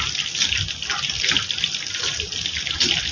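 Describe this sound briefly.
Kitchen knife chopping ginger on a round wooden chopping board.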